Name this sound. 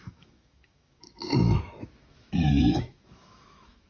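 burp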